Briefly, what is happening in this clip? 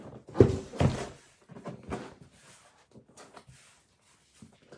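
Cardboard packaging being handled on a wooden desk: the tape on a cardboard shipping box is slit open and the flaps are pulled back, with scattered sharp taps and knocks among rustling.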